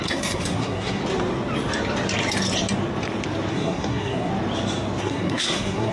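Budgerigars in a metal wire cage: scattered short chirps and light clicks of beaks and claws on the wire, with one louder sharp chirp about five and a half seconds in, over a steady low hum.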